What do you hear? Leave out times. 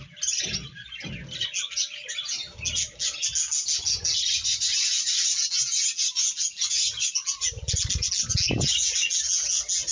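A flock of budgerigars chirping and chattering continuously in a busy, fast warble, with a few low thumps among it.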